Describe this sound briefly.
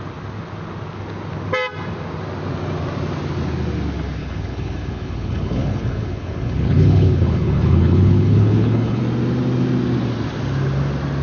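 A white first-generation Audi R8 rolling through traffic.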